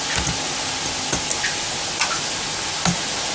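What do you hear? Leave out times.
Computer keyboard and mouse clicks.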